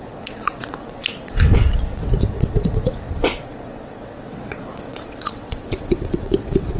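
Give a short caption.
Close-miked wet mouth sounds: irregular tongue clicks, lip smacks and small pops right at the microphone, coming in clusters with short gaps.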